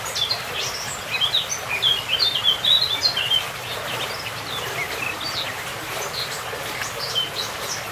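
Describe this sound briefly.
Small stream rushing steadily over a shallow bed.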